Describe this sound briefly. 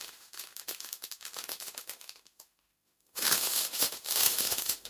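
Crinkling and rustling of wrapping as a book is unwrapped.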